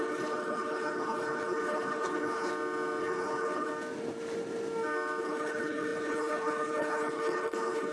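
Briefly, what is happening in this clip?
Multi-tone railway horn sounding long held blasts, a warning on approach to a road crossing.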